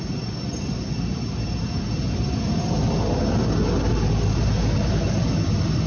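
Low engine rumble of passing motor traffic, swelling louder about three seconds in and staying up.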